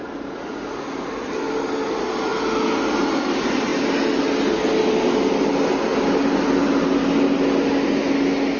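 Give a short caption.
WAP-7 electric locomotive and its passenger coaches running close past on the track.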